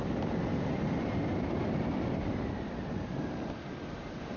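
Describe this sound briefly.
Airflow buffeting the microphone in flight under a paraglider.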